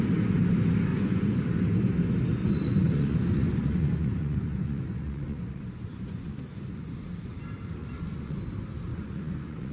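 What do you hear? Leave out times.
Road noise heard from inside a taxi's cabin: the car's engine and tyres running in city traffic, a steady low rumble.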